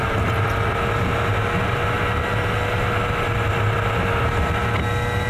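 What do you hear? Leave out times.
Truck engine and road noise in fast-forward playback: a steady pitched engine whine over heavy low rumble.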